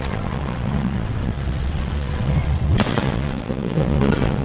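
Aerial firework shells going off: two sharp bangs close together about three seconds in and a couple of lighter cracks near the end, over a steady low rumble.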